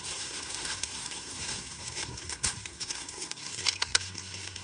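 Crinkling and rustling of handled material, with scattered small clicks and two sharper clicks near the end, over a steady low hum.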